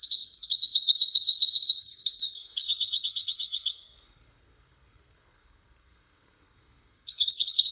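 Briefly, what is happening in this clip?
European goldfinch singing.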